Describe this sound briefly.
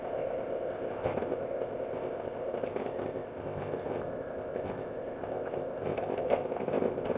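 Aprilia SportCity scooter running at a steady road speed, its engine drone mixed with road noise as picked up by a dashcam.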